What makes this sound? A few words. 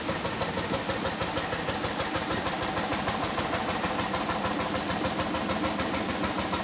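tractor engine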